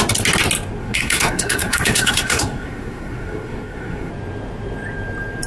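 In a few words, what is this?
keyboard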